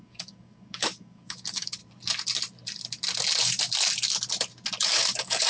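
A sharp click about half a second in, then the foil wrapper of a trading card pack being torn open and crinkled, loudest over the second half.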